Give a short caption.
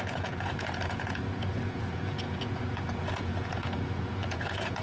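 Small items and packaging handled by hand, giving clusters of light clicks and crinkles in a few bursts, over a steady low hum.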